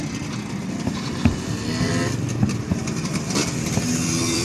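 Street din of motorbike engines running and revving, with scattered sharp pops and a crackling burst about three and a half seconds in, typical of a fireworks display.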